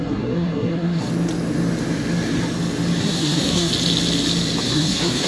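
Water starts running from an RV kitchen faucet into a stainless steel sink about a second in, over the steady hum of the RV's 12-volt water pump. The flow is flushing air out of the newly installed water filter and the lines.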